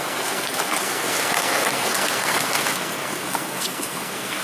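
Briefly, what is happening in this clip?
Sea surf washing on a rocky shore, a steady rush that slowly rises and falls.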